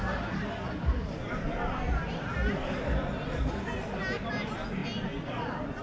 Bestensee, Deutschland - tombola at Gaststätte Seeblick
weekend summer party and tombola, village of Bestensee
(Sony PCM D50, Primo EM172)
Bestensee, Germany, 23 July, 20:30